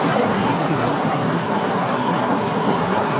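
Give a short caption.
Steady road traffic noise, an even rush of passing cars with no single event standing out.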